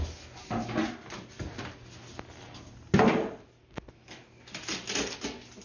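Cardboard packing box being pulled apart and its flaps handled: irregular scrapes, rustles and knocks, with one short, louder sound a little past halfway.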